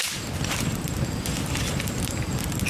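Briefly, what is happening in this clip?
Dry sticks cracking and snapping as firewood is handled and pushed onto a small open fire.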